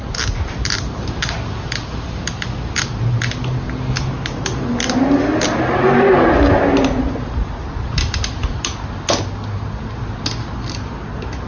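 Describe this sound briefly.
Small irregular metal clicks and ticks of hands working a part on a motorcycle carburetor, threading it in by hand.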